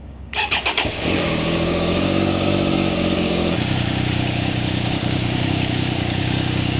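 Triumph Daytona 765 Moto2's three-cylinder engine cranking briefly and catching about half a second in, then running at idle, settling to a steady idle about three seconds later.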